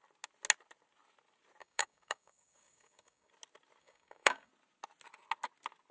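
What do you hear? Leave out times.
Irregular sharp clicks and clacks of a screwdriver and small metal hose parts handled against a plastic table, as the old crimped ferrule is worked off an LP gas hose fitting.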